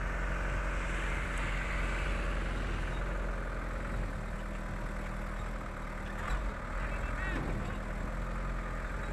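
Truck's diesel engine running steadily at low speed, heard from inside the cab.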